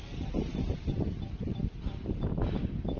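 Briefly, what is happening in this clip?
Wind buffeting the microphone.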